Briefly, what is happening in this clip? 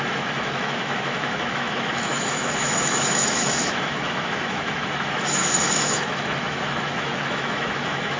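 Engine lathe running steadily, the spindle and gearing humming as a bush is turned in the chuck under hand feed.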